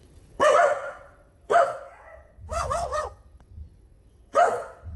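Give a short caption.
Australian magpie mimicking a dog's bark.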